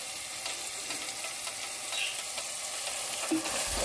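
Onion-tomato masala sizzling in hot desi ghee in a pot while it is stirred with a wooden spoon, which knocks against the pot a couple of times near the end.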